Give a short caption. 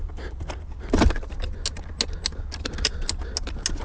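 Light plastic clicks and rattles from the Mercury Mountaineer's center dash bezel being handled and worked free.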